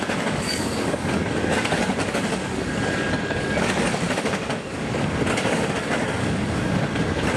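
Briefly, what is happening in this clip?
CSX freight train's cars rolling past, steel wheels clattering on the rails in a loud, steady rumble.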